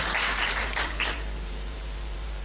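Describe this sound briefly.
Audience applauding.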